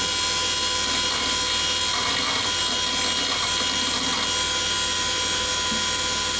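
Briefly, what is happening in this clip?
Old Pentium III desktop PC running, its fans and hard drive giving a steady whine with several high tones.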